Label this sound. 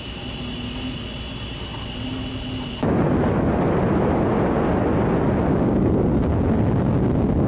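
insects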